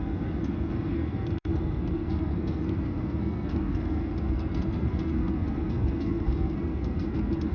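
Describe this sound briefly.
Steady drone of a jet airliner heard from inside the cabin.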